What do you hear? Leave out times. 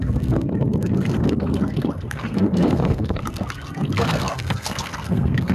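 Choppy seawater sloshing and lapping around a camera held right at the surface.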